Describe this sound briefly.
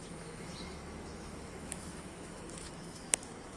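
Outdoor ambience.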